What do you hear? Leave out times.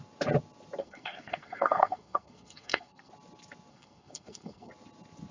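Trading cards being handled and set down on a table.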